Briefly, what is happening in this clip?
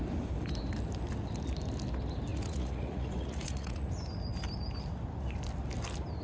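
White Reebok Classic leather trainers squelching in thick wet mud as the feet tread and shift in it, a series of irregular wet squishes.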